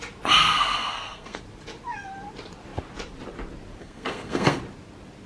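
Domestic cat meowing: one loud, drawn-out meow about half a second in, then a shorter meow falling in pitch about two seconds in. A brief rustle follows near the end.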